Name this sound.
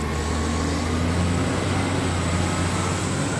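engine sound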